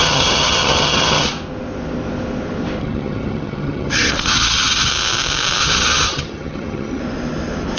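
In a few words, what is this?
welder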